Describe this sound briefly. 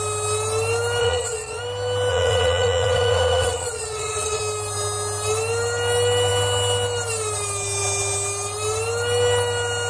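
Air pencil die grinder running at high speed with a steady high whine, reaching full speed just as it starts.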